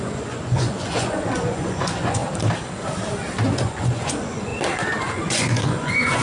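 A clear plastic French curve ruler being slid, knocked and repositioned on paper, with a marker pen drawing along it. The result is scattered clicks and scrapes, the loudest cluster a little past halfway.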